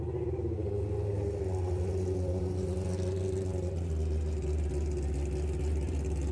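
A vehicle engine running loudly at a steady speed, with a strong low rumble and an even, unchanging pitch.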